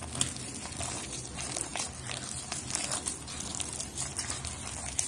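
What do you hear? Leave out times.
A hand mixing flour into wet, sticky dough in a glass bowl, making a dense run of soft, irregular crackles.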